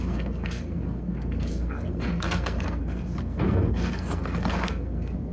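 Small clicks, taps and rustles of food being handled at a table: tortilla chips and a paper food wrapper, with one louder rustle near the middle, over a steady low hum.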